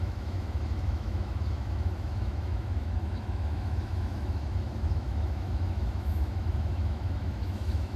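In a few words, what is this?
train horn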